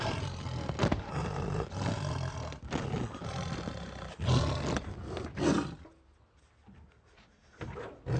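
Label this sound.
tiger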